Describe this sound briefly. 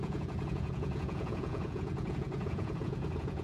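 Boat engine running steadily under way, a low continuous drone, with the hiss of rain and choppy sea beneath it.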